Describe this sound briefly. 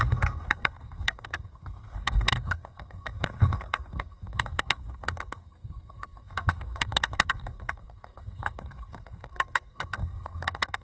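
Fishing kayak on open ocean: low rumble of wind and water against the hull, with irregular clusters of sharp knocks and clicks from gear handled on the boat.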